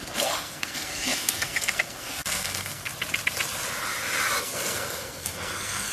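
Grass and leaves rustling and crackling with many small clicks as a person pushes through tall grass and crawls on the ground, with a few short high chirps.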